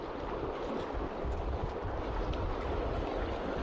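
Steady rush of a flowing river, the water up and moving.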